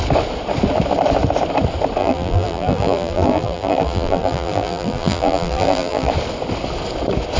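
Boots crunching and scuffing through dry fallen leaves, with leaves crackling under the tyres as a dirt bike is pushed by hand with its engine dead. The irregular crackling and footfalls run all through.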